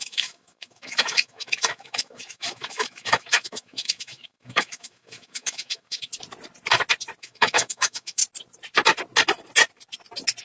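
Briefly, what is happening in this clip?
Close-miked eating sounds: chewing and lip-smacking while gnawing meat off a curried mutton leg bone, with oily fingers working the rice. Irregular wet clicks and smacks, a few sharper ones standing out.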